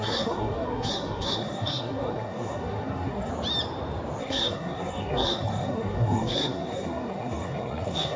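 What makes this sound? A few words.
bird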